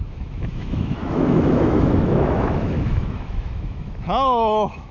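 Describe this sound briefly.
Wind buffeting the microphone over the rush of ocean surf.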